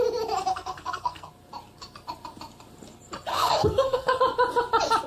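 Baby laughing: high squeals at first, then a loud run of quick belly laughs, about five a second, from a little past halfway until just before the end.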